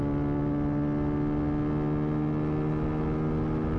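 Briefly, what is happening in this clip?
Motorcycle engine running under load while riding, its pitch climbing slowly and steadily as the bike gains speed, with a low wind and road rumble under it.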